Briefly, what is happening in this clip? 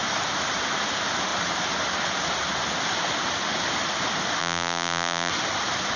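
Small waterfall cascading down a rocky streambed: a steady rush of falling water, bright and hissy with little deep rumble.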